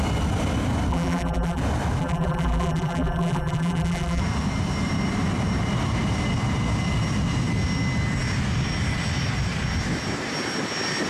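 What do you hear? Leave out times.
Aircraft engines running loudly at close range: a deep rumble with a high whine that rises slightly.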